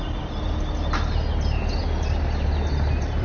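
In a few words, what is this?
level crossing barrier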